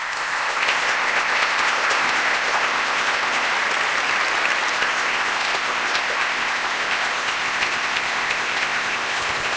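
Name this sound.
audience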